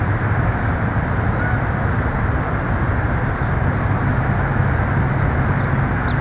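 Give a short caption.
Steady outdoor background rumble and hiss, even in level throughout, with faint small-bird chirps coming and going over it.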